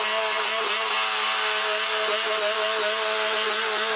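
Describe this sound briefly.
Mighty Mite band sawmill running steadily with its band blade cutting through a Sitka spruce log, a hissing sawing noise over the engine.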